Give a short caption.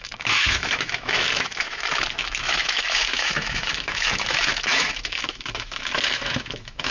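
Paper rustling and crumpling as it is wiped and pressed against a clear partition window, in irregular bursts with small clicks.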